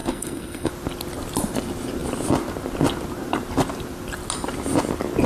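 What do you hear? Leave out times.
Close-miked chewing of a forkful of mixed vegetables with zucchini, with sharp, irregular crunches and clicks from the mouth.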